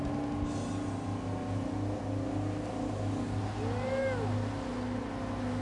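Outboard boat engines running steadily at speed, a constant drone with rushing water and wind noise. About three and a half seconds in comes a brief rising-then-falling tone.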